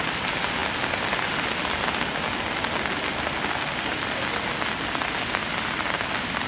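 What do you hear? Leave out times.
Rain falling on wet paving, a steady hiss with fine drips throughout.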